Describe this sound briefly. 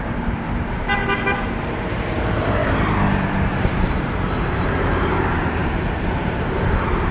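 Street traffic on a wide road: motor scooters and cars pass steadily.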